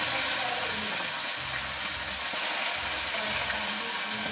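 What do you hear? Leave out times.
Turmeric-coated pieces of snakehead (shol) fish sizzling in hot oil in a pan.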